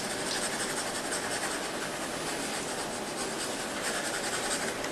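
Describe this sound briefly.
Pencil scratching on drawing paper in continuous drawing and shading strokes.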